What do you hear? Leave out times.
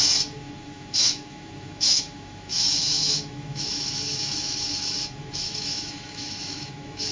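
Small electric motor and rubber belt drive of a spinning infrared range-sensor scanner whirring.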